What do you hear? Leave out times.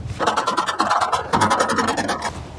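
Hand ratchet with a hex bit socket clicking rapidly in runs as M8 bolts are tightened into the nut plates of a stainless-steel catalytic converter shield.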